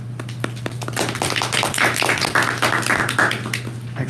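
A small audience clapping in a short burst of applause that starts about a second in and dies away just before the end.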